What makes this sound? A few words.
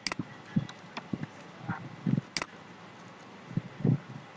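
mouse click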